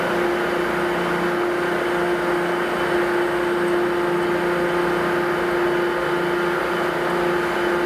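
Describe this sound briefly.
Die-casting machine running with a steady hydraulic hum whose pitch steps between a few held tones.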